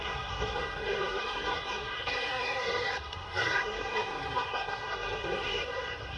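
Many car horns honking together in a celebratory procession, several held notes of different pitch overlapping without a break, with a brief louder blast about three and a half seconds in.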